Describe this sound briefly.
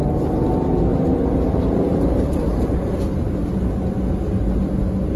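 Cabin noise of a ZIU-682G-012 trolleybus on the move: a steady low rumble from the running gear and road, with the electric traction drive's hum and faint whining tones that shift slowly in pitch.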